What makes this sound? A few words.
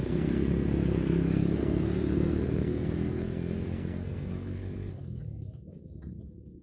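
engine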